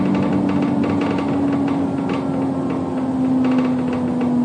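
Bus engine and drivetrain heard from inside the moving bus: a steady hum whose pitch slowly drops, over a fast, continuous rattle.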